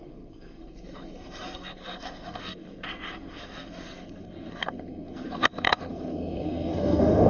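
Snow shovel scraping through packed snow and ice beside a stuck car, with a few sharp knocks about five to six seconds in and a louder rushing noise building near the end.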